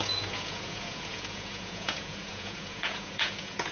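Seafood sautéing faintly in a frying pan, with a few short clicks of wooden spoons against the pan in the second half.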